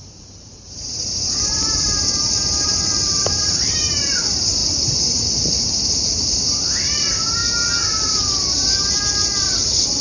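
Loud, steady cicada drone that starts suddenly about half a second in. Over it a cat meows several times in drawn-out calls.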